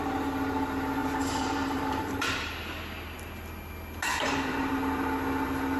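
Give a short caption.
Deckel FP 4A milling machine running with a steady whine.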